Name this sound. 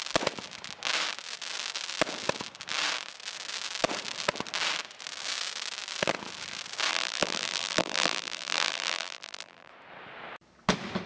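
fireworks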